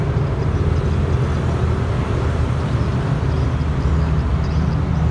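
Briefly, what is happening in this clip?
Steady low rumble with a faint hiss: open-air outdoor ambience.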